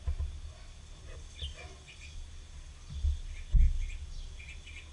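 Pencil sketching on paper: light scratchy strokes with a few low bumps against the table, the loudest a little under four seconds in.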